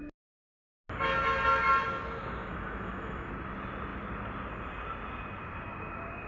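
After a brief dropout in the sound, a vehicle horn sounds for about a second, then steady road-traffic noise as a trolleybus and cars drive along a street.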